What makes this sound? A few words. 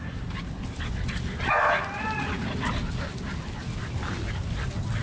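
puppy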